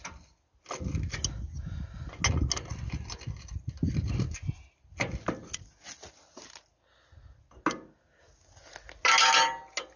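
Metal clinking and scraping as the lower threaded adjuster on a tractor plough is worked with tools, with one louder metallic clank near the end.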